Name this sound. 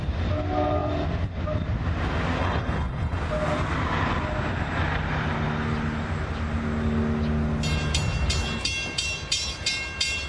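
train horn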